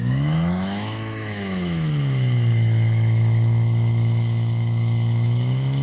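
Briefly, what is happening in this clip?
Portable fire pump engine running loud and steady.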